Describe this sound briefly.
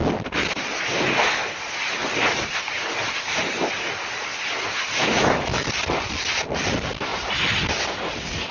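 Air rushing over the onboard camera's microphone as the separated high-power rocket falls on its shock cord after apogee, swelling and fading unevenly as the airframe tumbles.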